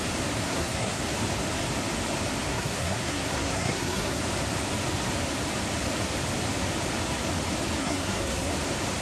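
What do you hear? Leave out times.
Water pouring over a low stone dam's two spillways onto rocks below: a steady rushing.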